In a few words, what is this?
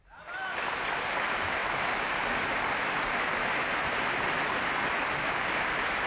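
audience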